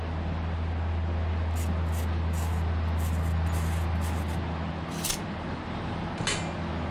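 Pencil lightly scratching marks on a board in short strokes, then two sharp knocks a little over a second apart as the tape measure and metal square are handled on the board, the first the louder, over a steady low hum.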